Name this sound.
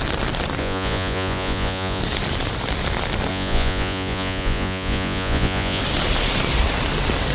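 rain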